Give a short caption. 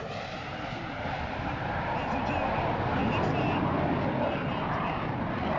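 Northrop F-5N Tiger II jet fighters, twin J85 turbojets, flying passes overhead.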